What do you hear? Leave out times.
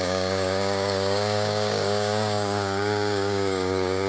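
McCulloch SP105 two-stroke chainsaw, back in use after six years with its tank and carburettor cleaned.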